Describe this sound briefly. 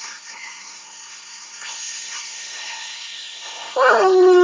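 Rottweiler howling.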